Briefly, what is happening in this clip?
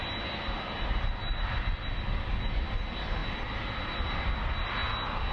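Boeing 767-300's twin turbofan jet engines running steadily at low power, a continuous rushing jet noise that wavers slightly in loudness.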